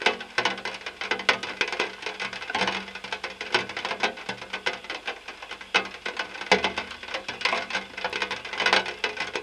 Siaudiniai, Lithuania, raining on mound sign
contact microphone on a mound-sign
5 May 2012